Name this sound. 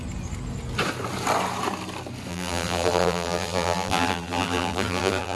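ice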